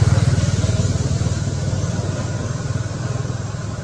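A motor vehicle engine running with a low, rapidly pulsing hum that gradually fades away.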